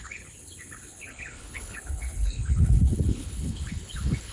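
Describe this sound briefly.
Birds chirping in short, faint calls.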